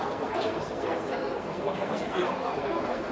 Av. Paulista - Cerqueira César, São Paulo - SP, 01310-928, Brasil - praça de alimentação - Shopping Center 3
#food #people #alimentacao #sp #saopaulo #brazil #br #consolacao #avenida #paulista #voices